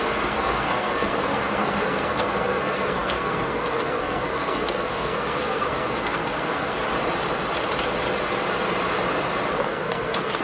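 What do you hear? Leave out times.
Car driving along a street, heard from inside the cabin.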